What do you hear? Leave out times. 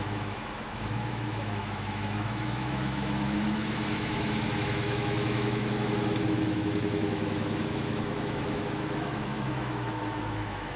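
A 2020 Dodge Challenger R/T's 5.7-litre HEMI V8 running through its stock exhaust, mid mufflers still in place, as the car pulls slowly across the lot and into a shop bay.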